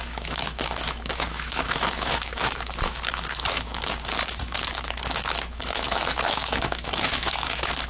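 Plastic bag of Dr Pepper cotton candy crinkling in rapid, uneven crackles as it is handled and pieces are picked out of it.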